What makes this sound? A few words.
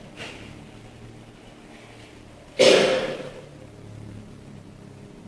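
breath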